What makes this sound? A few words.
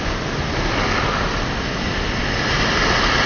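ocean waves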